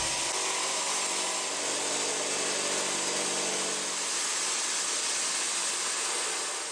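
BIG Daishowa Fullcut Mill indexable end mill, 33 mm across, cutting S55C carbon steel: a steady, bright metal-cutting noise that fades out near the end.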